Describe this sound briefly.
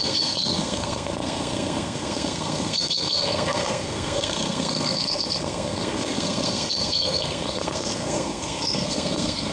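A calico cat purring steadily while being petted.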